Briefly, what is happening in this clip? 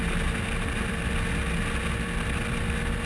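Polaris RZR side-by-side driving at highway speed: a steady engine drone mixed with wind and road rumble, its pitch drifting slightly up and down as the speed changes.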